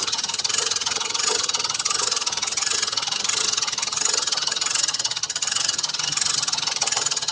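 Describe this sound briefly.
Genie material lift's hand-cranked winch raising its forks, the mechanism clicking fast and steadily.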